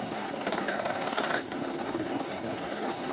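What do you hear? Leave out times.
Homemade wooden lathe, driven by an old garage motor, running steadily while a hand-held chisel cuts the spinning wooden workpiece: a continuous motor whir mixed with the scraping of the tool on the wood. It dips briefly a few times.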